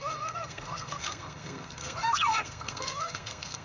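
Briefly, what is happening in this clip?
Infant long-tailed macaque crying.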